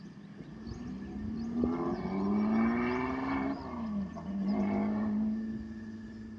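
Car engine accelerating hard, its pitch climbing steadily. The pitch dips briefly about four seconds in, then climbs again.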